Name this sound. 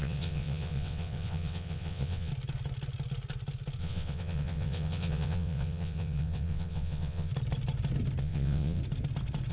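paramotor engine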